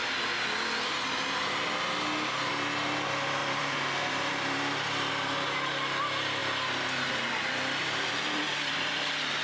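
Car burnout: an engine held at high revs while the rear tyres spin and screech on the asphalt, a loud, unbroken sound.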